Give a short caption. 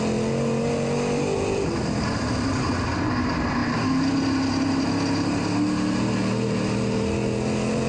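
A dirt track race car's GM 602 crate small-block V8, heard from inside the cockpit at racing speed.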